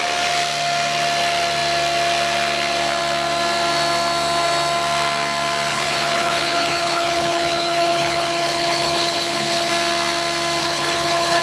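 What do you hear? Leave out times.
Radio-controlled scale helicopters flying: a steady, many-toned mechanical whine from the model's drive and spinning rotor blades.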